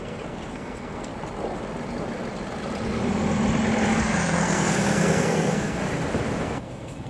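City street traffic noise, with a heavy vehicle's engine swelling louder as it passes about two and a half seconds in, then stopping abruptly near the end.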